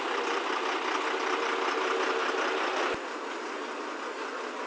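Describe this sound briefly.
Truck-mounted hydraulic crane at work lifting a boat: the truck's engine runs steadily, driving the crane's hydraulics.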